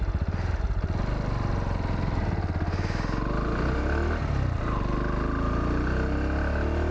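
Bajaj Pulsar NS160's single-cylinder engine pulling away and accelerating, its pitch rising. The pitch dips for a gear change about four and a half seconds in, then climbs again.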